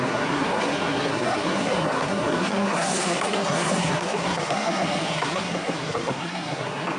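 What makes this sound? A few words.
train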